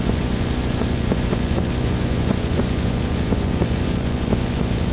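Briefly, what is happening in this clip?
Steady electrical hum with many overtones under a constant hiss, with faint crackles, and no sound from the field or crowd: the noise floor of an old tape copy's audio track.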